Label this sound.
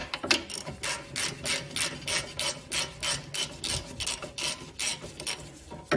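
ratchet wrench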